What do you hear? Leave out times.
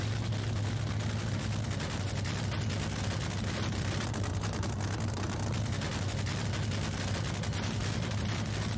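Drag boat engine running steadily with a loud, even, low drone that holds the same pitch throughout.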